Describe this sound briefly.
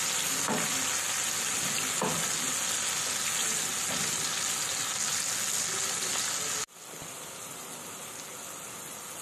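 Sliced common puffball mushrooms sizzling as they fry in melted butter in a frying pan.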